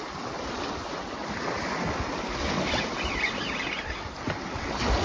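Steady wind blowing across the microphone, with the sea washing on the shore beneath it.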